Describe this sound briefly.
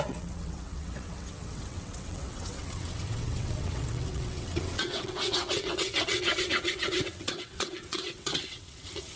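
Fried noodles and cabbage cooking in a wok.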